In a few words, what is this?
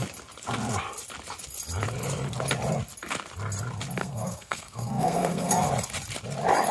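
dog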